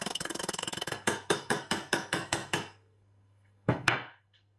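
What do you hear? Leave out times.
A hammer tapping on a metal socket to drive a bearing onto the throttle spindle of a Dellorto DHLA twin-barrel carburetor.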